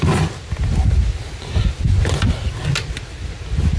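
Small screwdriver prying at the edge of the glass in a Jeep ZJ side-mirror housing: a knock at the start, then a few sharp clicks and taps of metal on glass and plastic, over low bumping from the housing being handled.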